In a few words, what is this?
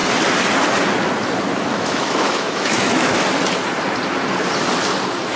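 ocean waves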